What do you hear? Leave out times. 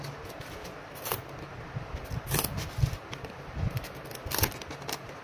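Hands handling cardboard, masking tape and bubble wrap: scattered rustles, taps and small crackles.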